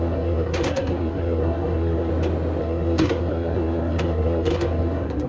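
Compact track loader running at high revs with a steady hydraulic whine as its root grapple is cycled open and shut quickly, giving about six sharp metal clanks as the grapple hits its stops. The fast cycling is what the owner credits to the machine's stronger hydraulic flow.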